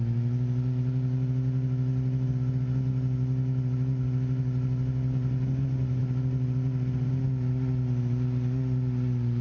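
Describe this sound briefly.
The motors and propellers of a camera-carrying remote-control aircraft.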